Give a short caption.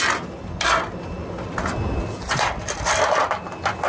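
Sheet-metal wall flashing being handled and slid into place against a brick wall and roof membrane: a string of irregular scrapes and rubs of thin metal.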